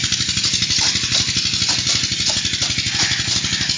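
An engine chugging steadily with a fast, even beat, under scattered sharp scrapes and knocks of hoe blades cutting into dry soil.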